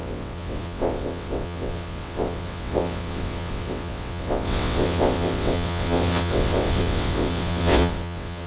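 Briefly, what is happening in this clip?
Dry-erase marker writing on a whiteboard: a faint, uneven string of short taps and strokes as symbols are written.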